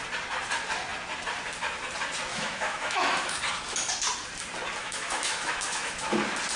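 A dog panting, with a short sound sliding down in pitch about three seconds in, the loudest moment, and a softer one a little after six seconds.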